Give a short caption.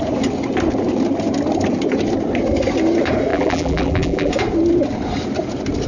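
Many crated racing pigeons cooing together, a dense steady chorus of overlapping coos, with frequent short sharp clicks and taps among them.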